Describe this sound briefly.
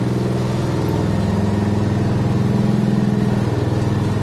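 Small gasoline engine of a walk-behind lawn renovation machine running steadily under load as it roughs up the turf.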